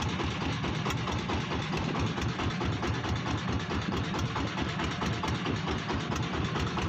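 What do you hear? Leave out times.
Small fishing boat's engine running steadily at low speed, with a fast, even low throb.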